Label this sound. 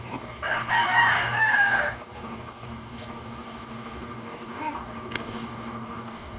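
call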